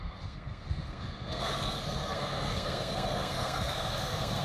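Nissan Patrol 4x4 engine pulling under load through deep mud, with the splash and spray of mud and water thrown by the tyres. The noise thickens about one and a half seconds in as the truck ploughs into the wettest part of the rut.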